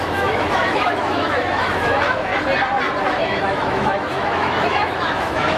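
Several people talking at once close by, voices overlapping in crowd chatter.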